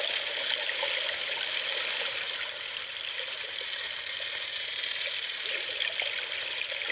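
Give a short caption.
Dolphins whistling underwater: many short, quickly rising high-pitched whistles, one after another, over a steady hiss of the sea, with faint clicks.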